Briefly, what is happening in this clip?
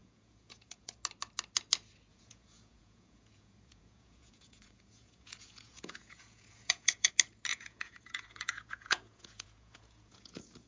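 Hands handling plastic clay containers and soft modelling clay over a glass dish: scattered sharp clicks and short rustling handling sounds.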